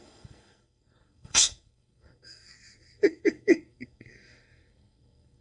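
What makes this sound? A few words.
shush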